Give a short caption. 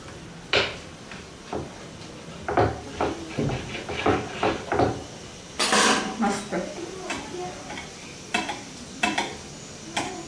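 A knife clicking and scraping against a plate while cutting a slab of set carrot burfi into pieces.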